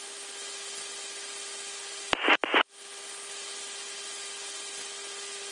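Steady hiss of a KC-135 Stratotanker's cockpit noise in flight, with a steady electrical hum under it, broken about two and a half seconds in by two short, loud bursts of static.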